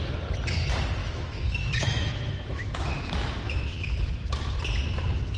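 Badminton doubles rally: rackets striking the shuttlecock about once a second, with players' shoes squeaking on the court floor over a steady low hall rumble.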